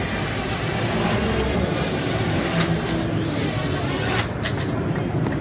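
Parrot Bebop 2 quadcopter drones on the floor whirring with a steady motor hiss that drops away about four seconds in, over crowd chatter.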